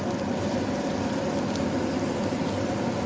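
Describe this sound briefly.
Onions, green peppers and sausage slices frying in oil in a pan: a steady sizzle.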